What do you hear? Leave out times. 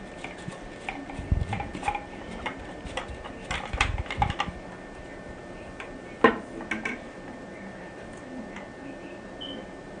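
Light, scattered clicks and taps of metal parts being handled as a ball float is screwed onto the brass float rod of a toilet ball cock.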